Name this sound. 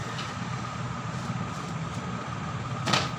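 metal parts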